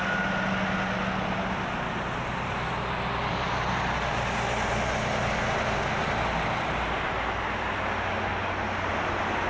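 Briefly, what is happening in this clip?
Boeing 737-800's CFM56-7B jet engines during landing and rollout: a continuous loud jet noise that swells as reverse thrust is applied after touchdown.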